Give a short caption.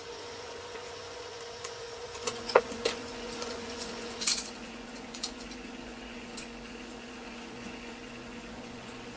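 Small brass parts of an anniversary clock movement clicking and clinking as it is taken apart by hand.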